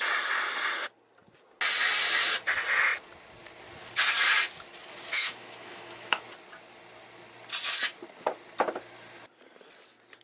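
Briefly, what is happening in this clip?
Aerosol carburetor cleaner sprayed in short bursts.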